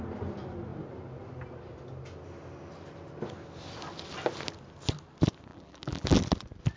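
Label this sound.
bus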